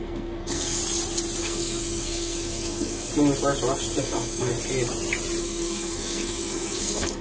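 Bathroom sink tap running steadily into the basin. It is turned on about half a second in and off near the end.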